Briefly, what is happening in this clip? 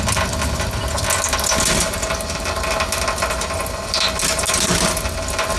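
Kitchen faucet running a thin stream into a stainless steel sink, with a black-headed caique bathing under it. Sudden splashes and wing flaps come several times.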